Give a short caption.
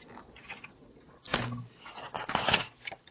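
Pages of a picture book being turned by hand: paper rustling and crinkling in several short swishes.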